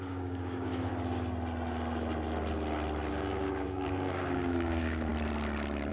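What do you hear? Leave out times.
Piston engine and propeller of a Van's RV homebuilt aerobatic aircraft, droning steadily through its manoeuvres.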